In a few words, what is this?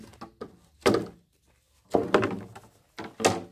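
impact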